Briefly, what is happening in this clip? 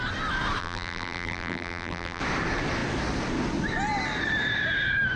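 Steady rushing wind blasting the camera microphone on a moving Banshee inverted roller coaster train, with riders screaming.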